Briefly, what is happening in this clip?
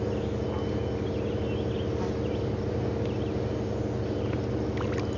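Pool filter pump motor running with a steady, even hum.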